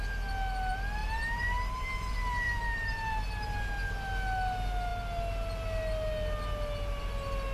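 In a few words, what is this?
siren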